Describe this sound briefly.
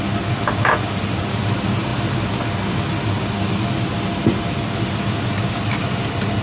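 A spatula stirring minced beef in chili sauce in a nonstick pan over a steady low hum.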